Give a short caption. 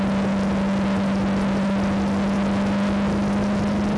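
Kawasaki Ninja motorcycle engine running at a steady road speed, a constant drone with rushing wind noise.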